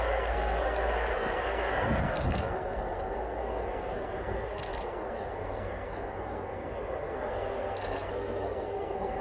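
An Airbus A330-200's jet engines at low power as the airliner rolls along the runway, making a steady rushing noise. A low rumble fades out about two seconds in, and three short high clicks sound a few seconds apart.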